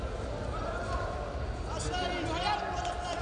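Voices calling out and talking in a large sports hall, over a steady low hum.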